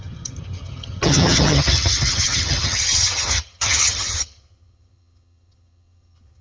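Compressed air hissing in two blasts: a loud one about two and a half seconds long, then a short one after a brief break. It cuts off suddenly to dead silence.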